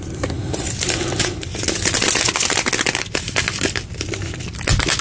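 Crinkling and crackling of MRE packaging being handled: the plastic hot-beverage bag and a small tan instant-coffee packet, which is being torn open. There is a louder burst of crackles about five seconds in.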